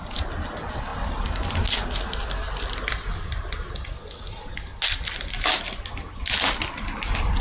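Foil trading-card pack wrapper crinkling and tearing as it is opened by hand. It gives a run of crackles, with sharp louder crackles about two seconds in and three more near the end.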